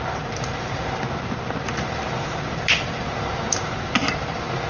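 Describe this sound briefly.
Plastic plunger cutter clicking as its spring plunger is pressed to release a cut piece of cold porcelain clay.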